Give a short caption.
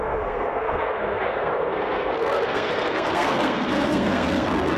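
Eurofighter Typhoon's twin EJ200 turbofan engines heard from the ground as the jet manoeuvres in the sky.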